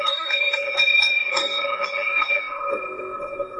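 A metal bell struck rapidly, about four strikes a second, its ringing dying away after about two and a half seconds in.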